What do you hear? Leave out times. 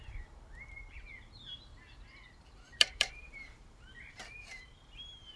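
Small birds chirping repeatedly, with a few sharp metallic clicks of a spoon against the aluminium camping pan.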